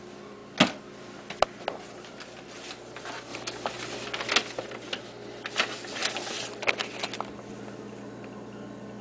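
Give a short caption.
A refrigerator door opened and things inside the fridge handled and moved: a string of scattered clicks and knocks, two of them sharper and louder, over a rustling start.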